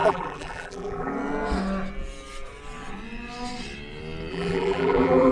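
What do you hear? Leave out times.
Several cows mooing one after another, long drawn-out calls that rise and fall in pitch, some overlapping.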